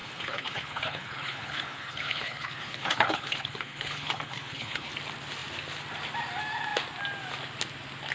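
Pig eating wet feed from a metal bowl: wet chewing and clicking, loudest about two and a half seconds in. Chickens clucking and a rooster crowing can be heard in the background, twice.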